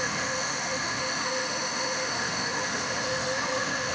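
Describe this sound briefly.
Steady, loud hiss of escaping steam from the Jubilee class 4-6-0 steam locomotive 45690 'Leander' as it stands in the station, an even rushing sound with a few faint steady tones in it.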